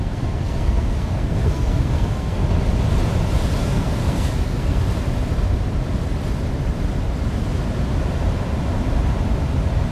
Chemin du Phare, Perros-Guirec, France - Heavy waves and Sea - distant rumble [Ploumanach]
à l'abri du vent entre 2 rochers. Le grondement des vagues au loin.
sheltered from the wind between 2 rocks. The roar of the waves in the distance.
April 2019.